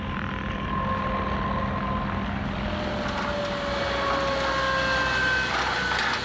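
Gloster Meteor's turbojet engines running with a steady rush and whine, the pitch slowly falling over the second half as the engines wind down. A short rattle comes near the end.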